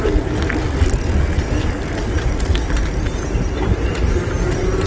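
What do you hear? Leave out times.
E-bike ride: steady low rumble of wind on the microphone and tyre noise, with a faint wavering hum and a few small clicks and rattles.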